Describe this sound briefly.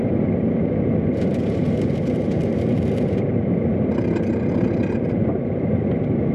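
A steady, loud mechanical drone runs throughout.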